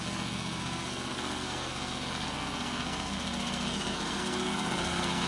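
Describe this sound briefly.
Heavily loaded log truck's diesel engine working hard as it climbs a steep dirt track.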